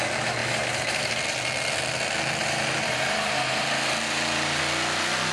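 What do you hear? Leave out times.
Two-wheel-drive pulling truck's racing engine at full throttle, dragging a weight-transfer sled down the track.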